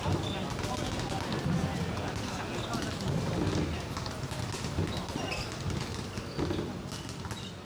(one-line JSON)
{"title": "公一公園, Yonghe Dist., New Taipei City - Play basketball", "date": "2011-06-30 19:32:00", "description": "Play basketball, In Park\nSony Hi-MD MZ-RH1 +Sony ECM-MS907", "latitude": "25.01", "longitude": "121.50", "altitude": "14", "timezone": "Asia/Taipei"}